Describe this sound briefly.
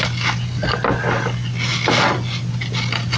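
Hands handling fabric and a toy bathtub close to the microphone: scattered taps, clicks and rustles, over a steady low hum.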